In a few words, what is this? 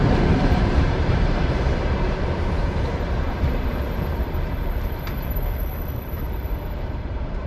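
passenger train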